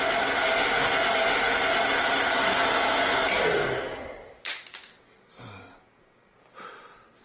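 Salon hood hair dryer running with a steady blowing whir and a faint hum, then a click about three and a half seconds in as it shuts off and the whir dies away over about a second. A few faint clicks follow.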